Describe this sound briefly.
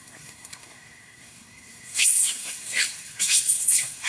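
Macaque monkeys screaming.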